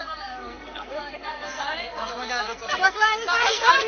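Chatter of several young people talking over one another close by, with one voice leading, getting louder in the last second.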